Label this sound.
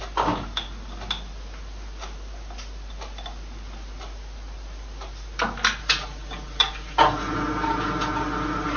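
lathe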